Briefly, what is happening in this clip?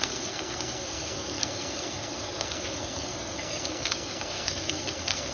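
Beef slices sizzling in a cast-iron skillet over a gas burner: a steady hiss with scattered crackling pops.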